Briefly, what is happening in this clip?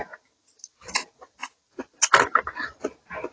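Close-up eating sounds: irregular wet smacks, clicks and crunches of chewing a Thai papaya salad with raw crab and shrimp, and of sucking the dressing off the fingers.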